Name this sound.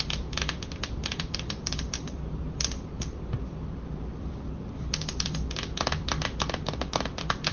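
fingernail tapping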